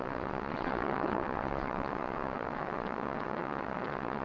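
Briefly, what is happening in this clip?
Steady rush of river water with wind on the microphone, heard from a canoe on the river.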